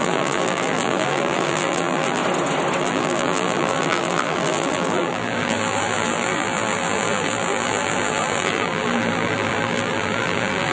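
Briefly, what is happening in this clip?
Steady din of olive oil mill machinery running, an even dense mechanical noise.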